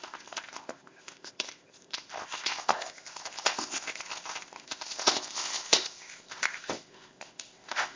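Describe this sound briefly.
Hands unwrapping and opening a 2022-23 Skybox Metal Universe hockey card box: irregular crinkling and tearing of wrapping.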